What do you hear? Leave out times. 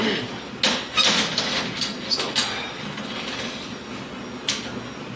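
Scattered clicks and knocks of metal parts being handled on a RealD XL 3D unit's mounting carriage and rail, over a steady low hum.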